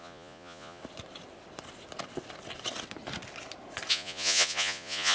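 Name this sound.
card pack wrapper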